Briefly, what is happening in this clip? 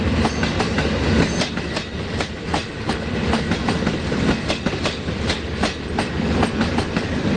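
Passenger coaches of a long express train rolling past, their wheels clattering over the rail joints in quick, repeated clicks.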